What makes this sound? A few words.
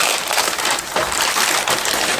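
plastic bag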